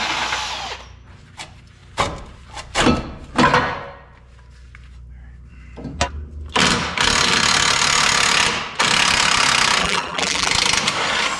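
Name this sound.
power saw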